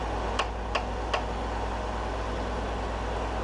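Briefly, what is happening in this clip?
Core drilling rig's engine running steadily, with short runs of sharp metallic taps as the core barrel's inner tube is knocked to free the core.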